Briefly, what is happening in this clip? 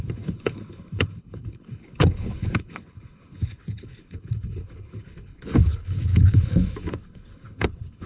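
Irregular clicks, knocks and rustling of hand work on hose clamps, fitted onto the heater core's coolant hoses.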